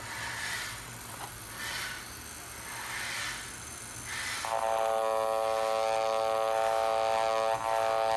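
CNC Q5 rotary tattoo pen running: a loud, steady electric buzz that starts about halfway through, drops out for a moment near the end, then runs on until it cuts off. Before it starts there is soft handling noise from the cardboard cartridge box.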